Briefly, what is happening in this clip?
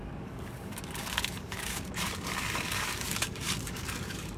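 Paper or plastic fast-food packaging being crinkled and handled in a series of crackly rustles, over a steady low hum.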